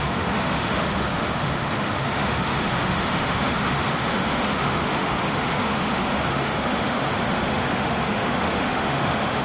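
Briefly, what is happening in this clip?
Helicopter engine and rotor running steadily in flight, heard from inside the cabin as a loud, even rumble with a constant drone.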